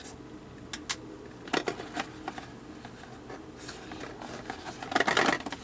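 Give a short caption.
Cardboard packaging handled with cotton-gloved hands: scattered taps and clicks of the card and short scraping rustles as flaps are opened and inner card pieces are drawn out.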